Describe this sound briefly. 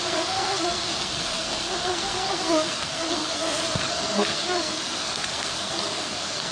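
Flying insects buzzing close by: a faint, wavering drone that drifts in pitch and fades in and out.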